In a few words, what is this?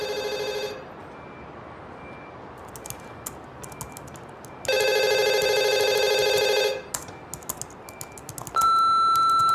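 telephone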